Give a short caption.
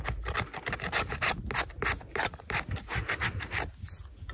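Metal putty knife scraping and carving a lump of damp chalk.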